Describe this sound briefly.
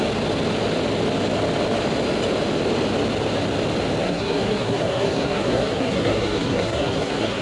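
Loud, steady drone of a Dornier 228's twin turboprop engines and propellers in flight, heard from the cabin with the jump door open, mixed with the rush of air past the doorway.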